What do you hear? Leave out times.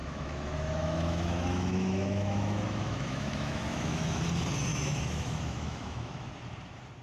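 Road traffic passing close by: motorcycles and cars drive past one after another, their engine notes falling in pitch as each goes by.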